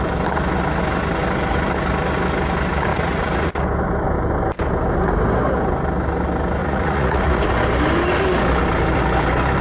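Dump truck's diesel engine running steadily with the tipper bed raised to dump a load of soil; it grows louder about seven and a half seconds in.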